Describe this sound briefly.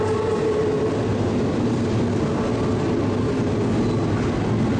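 Double-stack intermodal freight cars rolling past close by: a steady, loud rumble and clatter of steel wheels on rail, with drawn-out wheel squeal rising and fading at times.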